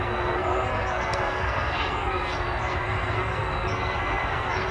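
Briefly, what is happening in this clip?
Steady rumble of jet aircraft engines.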